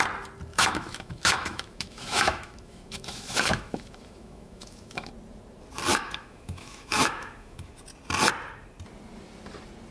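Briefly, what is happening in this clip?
Kitchen handling sounds: a series of sharp knocks and clinks of dishes and utensils on the counter.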